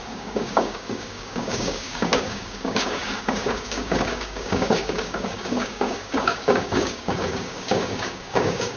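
Footsteps on old oak floorboards and stairs: irregular knocks and scuffs, several a second.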